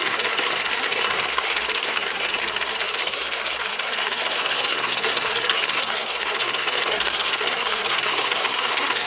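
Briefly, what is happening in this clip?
Warmed-up Toyota 2NZ-FE 1.3-litre VVT-i inline-four idling steadily, heard close in the engine bay, with a fast light ticking in its sound. A Toyota mechanic judged this noise normal for the engine.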